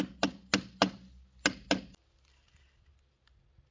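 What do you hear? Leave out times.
Hand staple gun firing staples through shade netting into a wooden frame.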